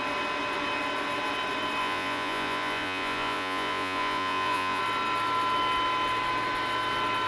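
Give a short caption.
Brewery process machinery running.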